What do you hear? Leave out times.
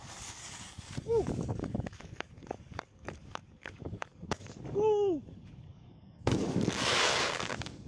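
A Comet "Thunder" firework tube going off.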